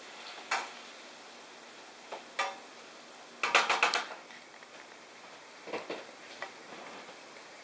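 Wooden spatula knocking and scraping against a frying pan while stirring a stir-fry of Spam and snow peas. It gives scattered single knocks, with the loudest a quick run of about five clacks a little past the middle.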